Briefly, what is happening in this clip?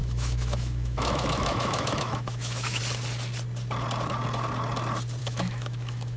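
Brother computerized sewing machine stitching in short runs.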